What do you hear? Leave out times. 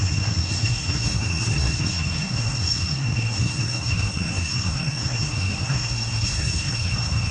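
Steady outdoor ambience: a continuous low rumble under an unbroken high-pitched insect drone.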